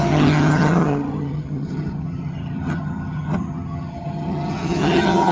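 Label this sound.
race car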